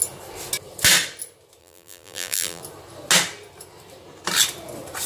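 Kitchen knife cutting the crusts off slices of bread on a stainless steel plate. The blade knocks and scrapes against the plate in several sharp clicks, the loudest about a second in.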